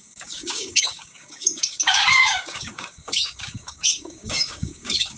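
Wet corn kernels stirred by hand in a plastic basin, the grains shuffling and clicking irregularly as coarse salt is worked through them. A short bird call about one and a half seconds in.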